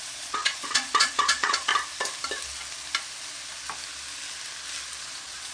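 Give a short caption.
Kimchi and rice sizzling in a frying pan over high heat. A wooden spatula scrapes and knocks irregularly as cooked rice is scraped out of a rice-cooker pot into the pan and stirred.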